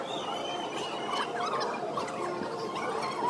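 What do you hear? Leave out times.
Voices chattering continuously, sped up so that they sound high-pitched and squeaky, with quick darting rises and falls in pitch and no intelligible words.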